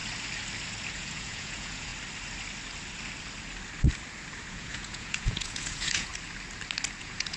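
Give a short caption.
Snow meltwater trickling and running in a steady stream.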